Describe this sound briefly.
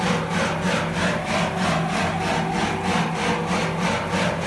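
Industrial sesame washing machine running: a steady motor hum.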